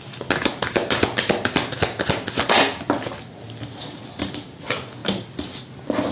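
Tarot cards being handled, shuffled and drawn: a run of quick, irregular papery clicks and snaps, with a louder snap about two and a half seconds in.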